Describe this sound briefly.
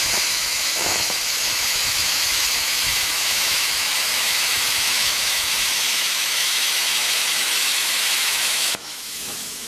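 PrimeWeld CUT60 plasma cutter with a Tecmo IPT-60 torch, running at 60 amps and cutting through quarter-inch mild steel: a loud, steady hiss of the plasma arc and air.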